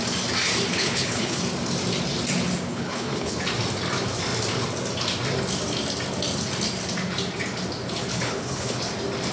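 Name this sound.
water tap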